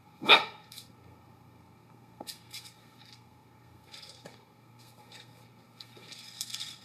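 A small dog gives one short, loud bark about half a second in. After it come scattered clicks and short rattles as the dog noses and pushes a treat-filled plastic Buster Food Cube across the carpet.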